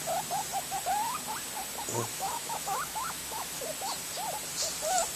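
A guinea pig giving a run of faint, short squeaks that glide up and down in pitch, a few a second.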